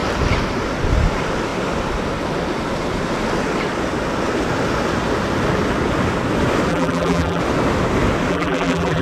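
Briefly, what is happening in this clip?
Sea waves breaking and washing over shoreline rocks: a steady rush of surf.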